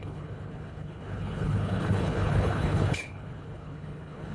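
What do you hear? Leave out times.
Steel-forging tool working the veins into a hot steel leaf on an anvil.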